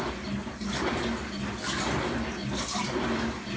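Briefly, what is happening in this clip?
LG WT7800 top-load washer agitating during the rinse of its tub-clean cycle.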